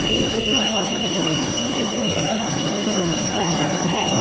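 Steady mechanical whir with a constant high-pitched whine: the air supply and machinery of a parked Boeing 747 running at its boarding door.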